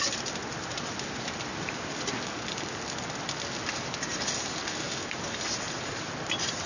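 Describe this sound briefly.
Open wood fire crackling, with frequent sharp pops and snaps over a steady hiss.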